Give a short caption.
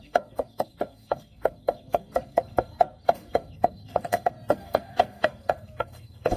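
Cleaver mincing garlic on a thick round wooden chopping block.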